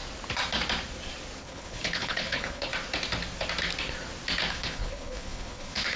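Computer keyboard typing: several quick runs of keystrokes separated by short pauses, fairly quiet.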